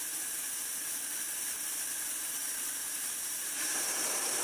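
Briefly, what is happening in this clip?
Horizontal band sawmill running, its blade cutting lengthwise through a coconut palm log on the moving carriage.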